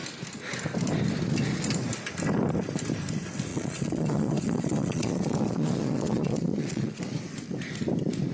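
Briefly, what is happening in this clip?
Bicycle ridden at full speed over a rough road: wind buffeting the phone's microphone in rising and falling gusts, with the tyres rolling on the asphalt and the frame rattling in quick clicks.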